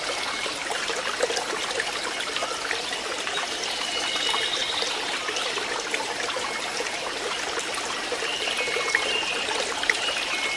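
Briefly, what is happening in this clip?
Steady sound of trickling, running water like a stream, with a few short high notes now and then.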